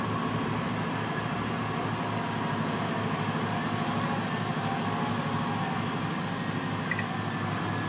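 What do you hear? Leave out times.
Diesel engine of a Liebherr LTM 1100-5.2 all-terrain crane running steadily, with a faint high whine that wavers slightly in pitch.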